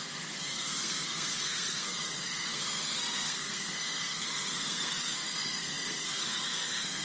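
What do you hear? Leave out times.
Cordless drill spinning a garden auger, boring planting holes in soil, with a steady motor whine that shifts slightly in pitch as it works.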